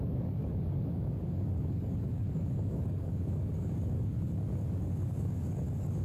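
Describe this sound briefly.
Motorcycle riding steadily along a gravel road: an even low rumble of the engine and road noise, mixed with wind on the microphone.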